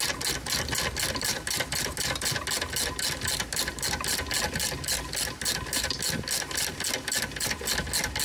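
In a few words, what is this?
ratchet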